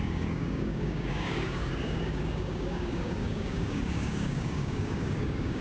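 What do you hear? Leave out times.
Diesel dump-truck engines running with a low rumble, with road traffic passing.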